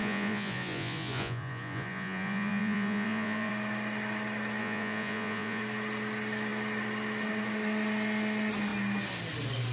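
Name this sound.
juicer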